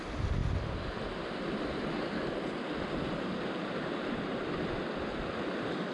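Steady rush of flowing river water, with a brief low buffet of wind on the microphone about half a second in.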